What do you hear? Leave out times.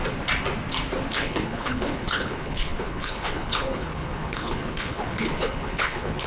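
Close-up eating sounds of a man eating by hand: chewing and wet mouth clicks and smacks from a stream of small, sharp sounds.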